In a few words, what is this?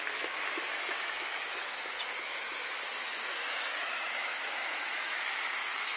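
river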